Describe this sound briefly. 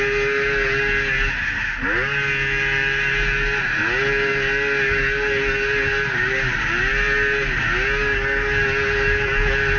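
Polaris XCR 800 snowmobile's three-cylinder two-stroke engine running hard under load on a hill climb. Its held high note drops and climbs back again several times as the throttle is eased and reopened.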